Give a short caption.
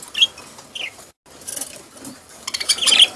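A group of budgerigars chattering and warbling courtship calls.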